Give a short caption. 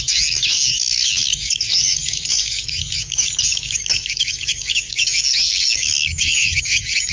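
Swiftlet calls: a dense, continuous high twittering made of rapid clicking chirps, many birds at once, the kind of call played from tweeters to lure swiftlets to a nesting house.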